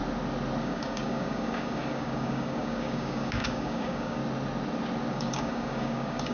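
Computer keyboard keys and mouse buttons clicking a handful of times, mostly as quick double clicks, the loudest about three seconds in, over a steady low electrical hum.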